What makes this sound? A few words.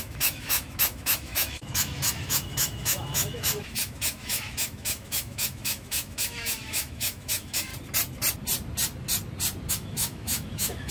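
spray bottle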